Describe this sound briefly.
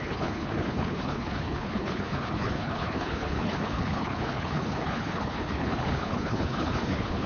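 Inside a Class 317 electric multiple unit running at speed: steady running noise of the train on the rails.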